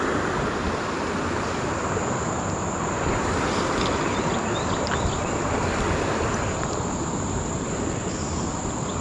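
A steady high-pitched insect drone over a constant rushing hiss of flowing creek water.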